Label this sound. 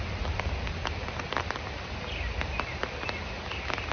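water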